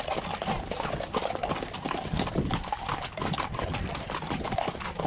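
Hoofbeats of several horses walking along a wet, muddy track: a dense run of overlapping clip-clops.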